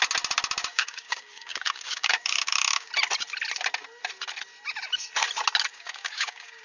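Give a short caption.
Handling noise from work at a wooden cabinet: a busy run of clicks, scrapes and rustles, with a faint steady hum underneath.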